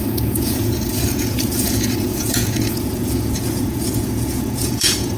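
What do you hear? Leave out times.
Gloved hands mixing raw rice with spices and ghee in a bowl: faint rustling of the grains, with a handful of sharp clicks against the bowl.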